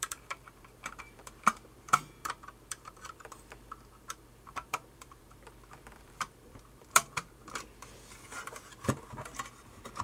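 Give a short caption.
Small irregular clicks and taps of a screwdriver tip and fingers working at the clips of a Sony floppy drive's sheet-metal top plate, prying it loose.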